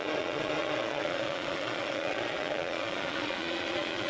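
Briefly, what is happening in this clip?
Hand-held hair dryer blowing steadily during a round-brush blow dry, its motor hum shifting slightly in pitch now and then.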